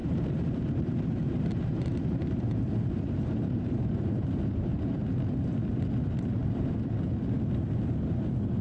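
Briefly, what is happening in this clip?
Cabin noise of an Airbus A350-900 at takeoff thrust, heard from a window seat: the steady, deep noise of its Rolls-Royce Trent XWB engines and the airflow as the jet lifts off and climbs.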